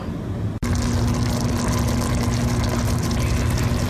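Shrimp cooking in butter in a stainless steel pot: a steady bubbling sizzle that starts abruptly about a second in, with a faint steady low hum under it.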